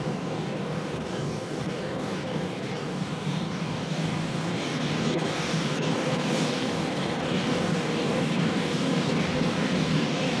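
Diesel engines of a tracked excavator and an articulated dump truck running steadily as the excavator loads soil, with a steady whine running through.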